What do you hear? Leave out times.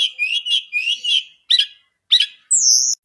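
Brown-chested jungle flycatcher singing: a quick run of short, high chirping notes.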